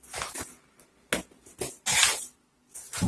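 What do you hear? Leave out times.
Scissors cutting through the plastic wrap and tape of a cardboard parcel in a string of short snips and rustles.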